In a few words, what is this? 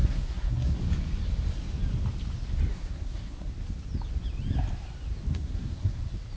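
thunder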